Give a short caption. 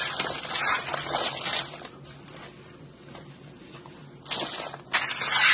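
Hands tossing oiled sweet potato cubes on a foil-lined baking sheet: the foil crinkles and rustles in two spells.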